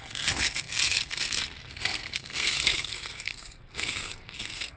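Irregular crunching and scuffing noise of someone moving about on a gritty asphalt-shingle roof with the phone in hand, loudest about a second and two and a half seconds in and easing off near the end.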